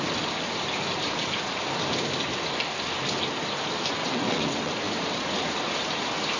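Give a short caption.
Heavy rain falling steadily, splashing on parked cars and pavement, with a few soft low rumbles of thunder.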